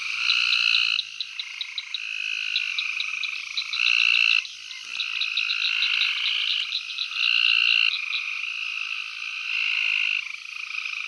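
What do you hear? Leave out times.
A chorus of frogs and toads calling. Many short trilled calls overlap and follow one another throughout.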